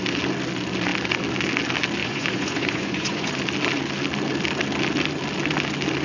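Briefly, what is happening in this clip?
Steady ride noise of a bicycle rolling over a dirt trail, picked up by a camera zip-tied to the bike: tyre rumble and frame vibration with constant small rattling clicks.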